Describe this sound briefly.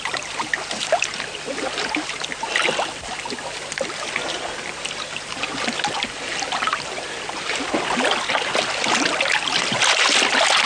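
Lake water lapping and splashing around a floating wooden log in small, irregular splashes.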